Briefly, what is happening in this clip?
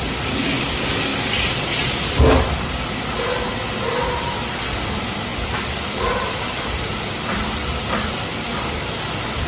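Chopped tomatoes, green chili and greens sizzling steadily in a frying pan.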